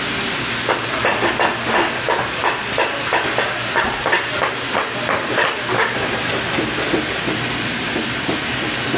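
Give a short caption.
Leather being skived.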